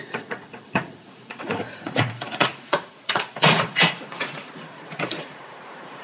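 A glass-paned door being handled and opened: a run of sharp clicks and knocks, the loudest about three and a half seconds in.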